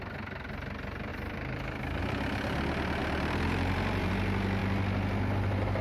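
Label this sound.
tractor engine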